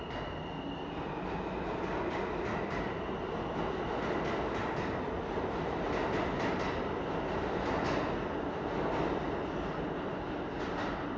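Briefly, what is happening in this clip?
Subway train running through the station: a heavy rumble of wheels on rail.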